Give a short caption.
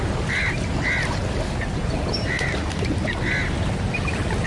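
Waterfowl calling: half a dozen short calls at uneven intervals, over a steady low rumble.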